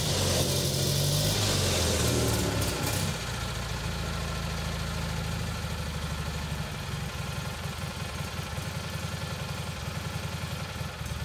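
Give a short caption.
Freshly rebuilt Kohler Magnum M18 air-cooled twin-cylinder engine running with its carburettor not yet tuned. Its speed changes as the throttle is worked by hand.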